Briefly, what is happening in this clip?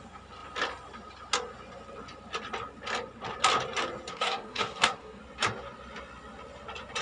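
Caterpillar tracked hydraulic excavator working.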